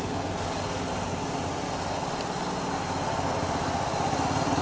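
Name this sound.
engine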